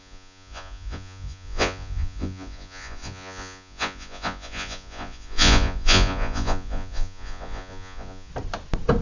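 Door trim panel being refitted to an OBS Ford pickup door: scattered clicks, taps and knocks of plastic trim, clips and hand tools. Two sharp knocks, about half a second apart a little over five seconds in, are the loudest.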